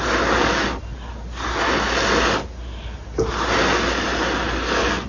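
A person blowing hard through the mouth onto wet acrylic pour paint, to push out and open a bloom. Three long, faint breaths of blowing, each lasting a second or more, with short pauses between them.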